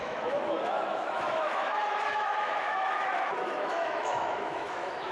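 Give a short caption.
Futsal match sound in a large indoor hall: the ball thudding off feet and the wooden court, with players' shouts and crowd voices throughout.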